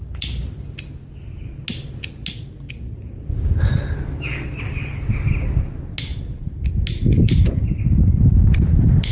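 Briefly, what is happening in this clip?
Pocket lighter clicked again and again to relight a tobacco pipe: a series of sharp clicks.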